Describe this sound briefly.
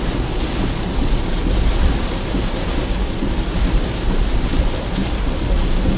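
Heavy rain falling on a car's windscreen and roof, heard from inside the car, over the steady low rumble of the car driving on a wet highway.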